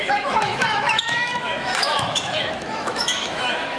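Basketball game in a gymnasium: a basketball bouncing on the hardwood court amid players' and spectators' voices calling out, all echoing in the large hall.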